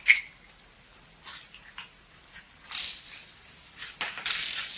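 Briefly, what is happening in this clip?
Hands squeezing and stretching a lump of slime.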